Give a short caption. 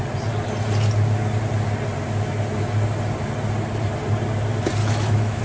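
Steady low mechanical hum and rumble of a kitchen.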